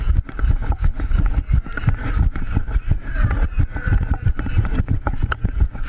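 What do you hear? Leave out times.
A runner's footfalls and a hand-held GoPro knocking and rubbing in the hand with every stride, over the voices of spectators along the course.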